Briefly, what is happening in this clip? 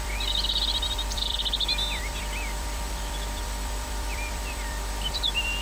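A small songbird singing.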